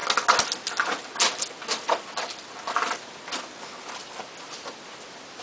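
Footsteps crunching on loose gravel, walking away and fading out by about three seconds in.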